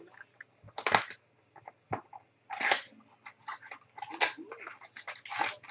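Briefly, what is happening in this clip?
Plastic shrink-wrap crinkling and cardboard rustling in irregular bursts as sealed trading-card boxes and packs are cut open and unwrapped by hand.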